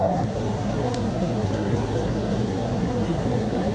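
Steady low mechanical rumble of running machinery, even throughout, with no single knocks or strokes standing out.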